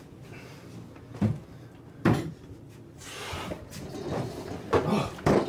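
A few sharp knocks and clunks from things being handled in a kitchen, the loudest about one and a half seconds in and two more close together near the end, with a short rustle in between.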